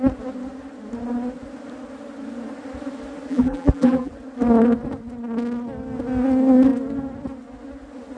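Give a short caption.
Western honeybees (Apis mellifera) buzzing in a dense, steady hum around an opened hive.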